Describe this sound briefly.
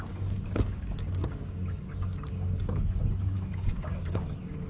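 Bass boat on open water: small waves slapping against the hull, with scattered knocks on the deck over a steady low hum.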